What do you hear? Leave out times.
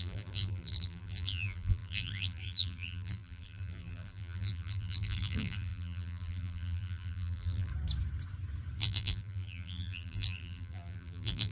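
Male sunbird singing: a long run of rapid, high, thin chirps and twittering trills in quick changing phrases.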